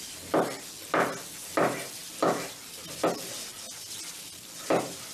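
Chef's knife chopping peeled zucchini into cubes on a wooden cutting board: six sharp chops about two-thirds of a second apart, with a longer pause before the last.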